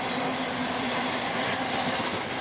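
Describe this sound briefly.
Double-stack intermodal freight cars rolling past at speed: a steady rumble and rattle of steel wheels on rail, with thin high-pitched wheel squeals coming and going.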